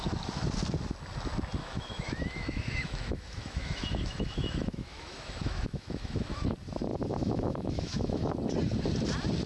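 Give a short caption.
Wind buffeting the microphone in uneven gusts, with a few faint short chirps over it.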